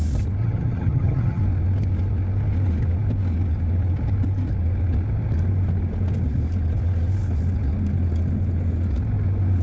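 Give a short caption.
Mini excavator's diesel engine running steadily under load, heard from the operator's seat, with a few brief scrapes as the bucket works a gravel pile.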